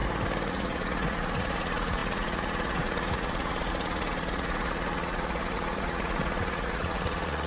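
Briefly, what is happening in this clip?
An engine running steadily with an even hum, unchanging throughout.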